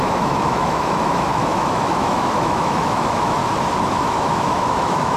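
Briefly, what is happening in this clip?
Waterfall: falling water rushing in a steady, loud, unbroken wash.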